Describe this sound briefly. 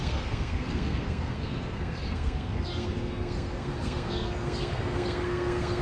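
Downtown street ambience: a steady low rumble of traffic.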